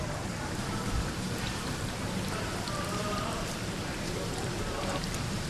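Battered strips deep-frying in a wide pan of hot oil: a steady sizzle with scattered small crackles as fresh pieces are lowered in from the batter.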